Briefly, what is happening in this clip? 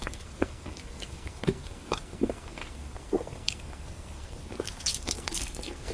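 Wet, sticky clicking and smacking as a live small octopus (nakji) is handled with bare fingers and eaten raw, mixed with chewing.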